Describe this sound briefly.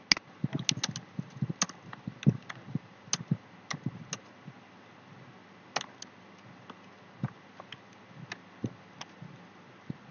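Computer keyboard typing and mouse clicks: irregular, scattered clicks with pauses between them, a few of them sharper and louder.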